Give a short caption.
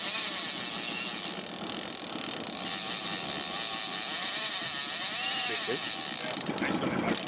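Shimano Moocher Plus single-action mooching reel's clicker ratcheting rapidly and steadily as the spool turns with a hooked fish on the line.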